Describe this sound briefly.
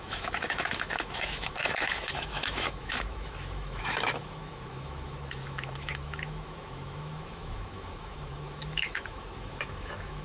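Small plastic beads and sequins poured from paper packets into a glass dish of clear slime, clicking and pattering in several short bursts, with the paper packets rustling.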